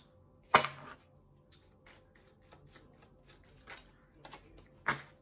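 Tarot cards handled on a table: a few sharp slaps, two near the start and two close together near the end, with light clicks between.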